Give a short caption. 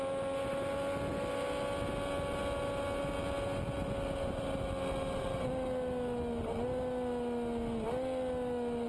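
Sport motorcycle engine at high revs heard from onboard the bike, holding a high pitch with a few sudden small drops and slow rises and falls, over wind rush.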